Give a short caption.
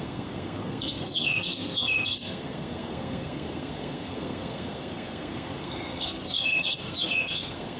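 Wren singing.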